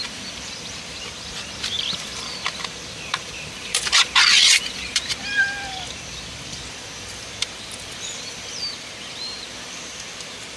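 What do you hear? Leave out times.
A cat meowing now and then in short calls.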